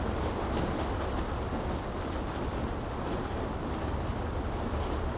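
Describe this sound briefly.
Steady rain falling on city streets, an even hiss over a low, constant rumble.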